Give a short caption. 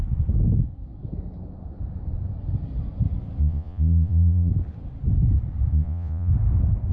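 Wind buffeting the camera microphone in uneven gusts, with footsteps on the concrete.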